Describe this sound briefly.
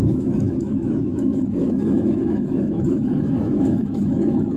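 Boeing 737-900ER's CFM56 jet engines and runway rumble, heard from inside the cabin as the airliner rolls out and slows after touchdown.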